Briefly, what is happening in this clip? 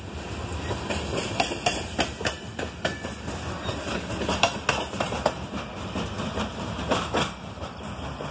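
Freight train of covered hopper cars rolling past close by: steel wheels clacking over rail joints, with a steady rumble and frequent sharp clicks.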